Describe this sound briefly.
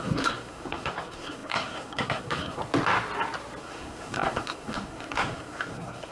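Irregular clicks and knocks of 3D-printed plastic wing panels with servos being handled and shifted on a cutting mat, with servo wires being routed.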